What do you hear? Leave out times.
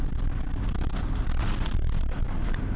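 A Mercedes-Benz Citaro city bus's rear-mounted diesel engine idling while the bus stands at a stop, a loud, steady low rumble.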